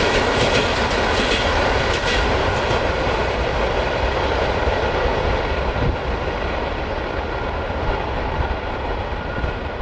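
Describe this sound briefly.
ET2M electric multiple unit passing close by.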